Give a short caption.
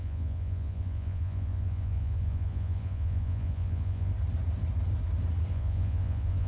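Freshly built 440 big-block V8 with a dual-carburetor tunnel ram, running steadily on one of its first runs with a deep low rumble.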